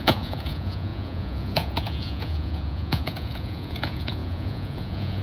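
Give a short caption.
Skateboard wheels rolling over smooth paving with a low steady rumble, broken by about five sharp wooden clacks of decks striking the ground as tricks are popped and landed.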